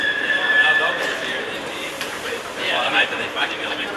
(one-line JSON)
{"date": "2006-06-20 07:44:00", "description": "Brussels, Midi Station, screaming escalator.\nUne prise de son en souterrain, à Bruxelles, sortie de métro Gare du Midi, prendre lescalator qui va vers lAvenue Fonsny, il émet de bien belles stridences.", "latitude": "50.84", "longitude": "4.34", "altitude": "28", "timezone": "Europe/Brussels"}